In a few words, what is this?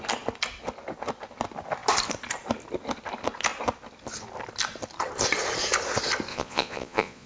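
eating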